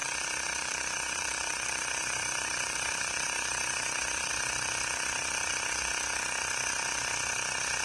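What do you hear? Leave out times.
Xiaomi Mi portable tyre inflator's small electric compressor running steadily with a fast mechanical rattle as it pumps a car tyre at about 30 PSI.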